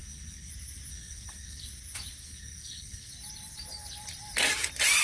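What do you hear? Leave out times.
Cordless drill driving screws through metal hurricane clips into wooden roof trusses.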